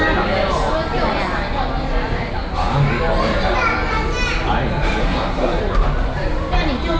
麥當勞-高雄新大勇店, Yancheng Dist., Kaohsiung City - In the fast food restaurant
In the fast food restaurant(McDonald's )